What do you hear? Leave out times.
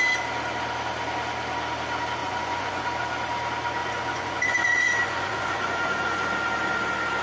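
Metal lathe running, its spindle and gearing giving a steady whine and hum while the cutting tool turns a metal workpiece.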